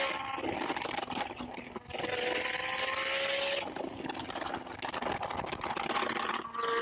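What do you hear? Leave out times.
McLaren supercar's twin-turbo V8 under hard acceleration.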